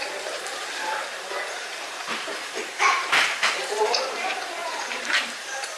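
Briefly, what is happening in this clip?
Close-miked eating sounds: chewing and mouth noises.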